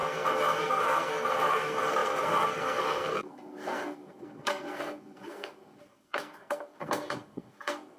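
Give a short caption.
Bench drill press motor running steadily while holes are drilled into small wooden blocks.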